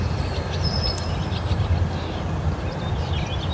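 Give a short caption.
Small birds chirping and singing in short phrases over a steady low outdoor rumble.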